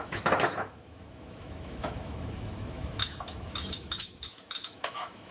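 Chopped peppers frying in butter in a frying pan: a loud burst of noise as they go in, then a steady sizzle while a spoon clicks and scrapes against the pan as they are stirred.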